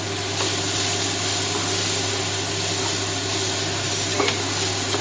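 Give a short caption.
Chopped onion and green pepper sizzling in olive oil in a frying pan, being softened for a sofrito and stirred now and then with a slotted spatula, over the steady hum and rush of a Teka kitchen range hood fan.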